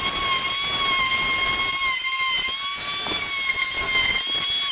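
WORX oscillating multi-tool running at a steady high pitch as its blade trims a hinge recess in the wooden edge of a door. Near the end it is switched off and its pitch falls as it winds down.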